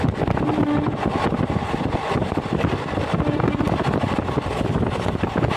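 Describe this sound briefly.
Train running, a steady, unbroken noise.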